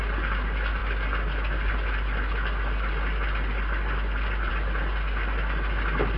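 Steady hiss with a low hum underneath, the noise floor of an outdoor security camera's microphone, with one faint tap about six seconds in.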